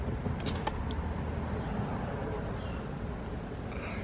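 A steady low background rumble, with a few faint clicks in the first second.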